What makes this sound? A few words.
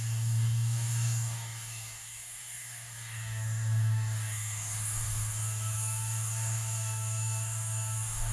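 electric toothbrush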